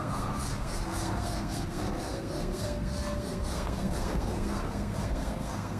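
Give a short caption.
Duster wiping a whiteboard in quick back-and-forth strokes.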